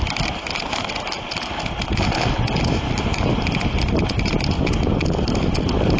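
Dog sled runners sliding and rattling over packed snow, a steady scraping hiss dotted with small knocks, growing gradually louder, with some wind on the microphone.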